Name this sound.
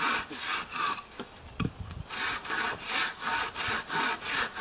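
bow saw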